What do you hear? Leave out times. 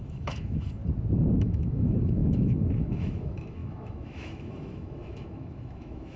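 Rustling and dragging of a fabric trailer cover being pulled over a travel trailer's roof, with scattered clicks and uneven wind rumble on the microphone.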